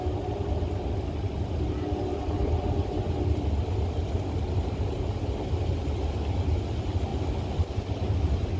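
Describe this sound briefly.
CSX mixed freight train passing at a distance: a steady low rumble of rolling cars.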